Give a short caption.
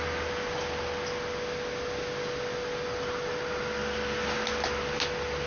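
A steady, even whine at one pitch.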